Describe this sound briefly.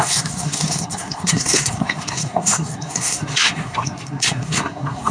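Cardboard box flaps being pushed open and plastic-bagged yarn rustled as it is lifted out.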